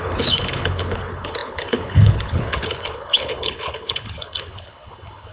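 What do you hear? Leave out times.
European goldfinches and a greenfinch cracking and pecking at sunflower seeds on a feeder tray close to the microphone: rapid, irregular small clicks and crackles.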